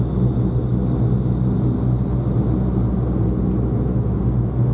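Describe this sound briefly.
Indoor skydiving vertical wind tunnel running loud: rushing air over a steady low fan hum, with a faint whine that slowly rises in pitch.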